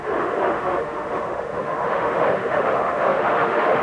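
Steady jet aircraft engine noise: an even rush with no distinct whine or beat, slightly fuller near the end.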